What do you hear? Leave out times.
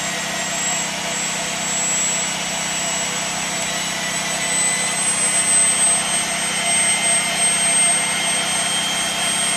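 High-speed Tesla turbine spinning a three-phase generator: a high-pitched whine over a steady rushing hiss.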